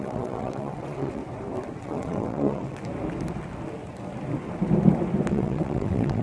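Thunder rumbling through steady rain, the rumble swelling louder about five seconds in, with scattered raindrop ticks.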